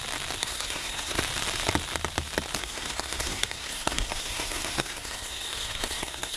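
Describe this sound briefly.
Steady rain falling, with many sharp individual drop hits close by.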